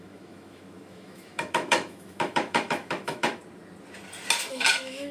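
Quick run of light taps, about five a second, as a small plate is knocked against a non-stick frying pan to shake cornflour off into it. Two sharper clinks follow near the end, one ringing briefly.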